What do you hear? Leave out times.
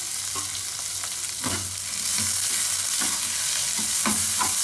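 Chopped vegetables sizzling in oil in a metal pan.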